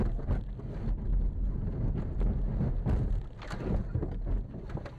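A car crashing off the road: a run of heavy bangs and thumps as it is knocked off course and bounces through rough ground, over a loud rumble, easing off near the end.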